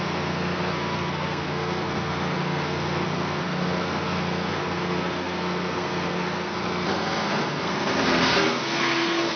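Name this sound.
wood chipper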